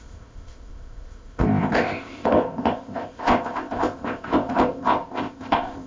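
Hands working on the metal fittings of a hot water cylinder, with short clicks and knocks coming a few times a second from about one and a half seconds in, over a low steady hum.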